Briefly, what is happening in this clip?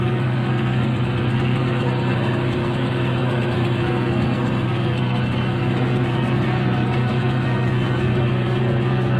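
Motorboat engine running steadily at an even, unchanging pitch.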